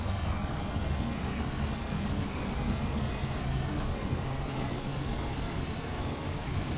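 Steady, unchanging rushing noise with a low hum and a thin high whine; no distinct sounds stand out.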